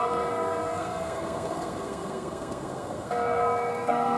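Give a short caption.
Church bells from the parish's eight-bell set, cast by Ottolina in 1951 and tuned in B, ringing.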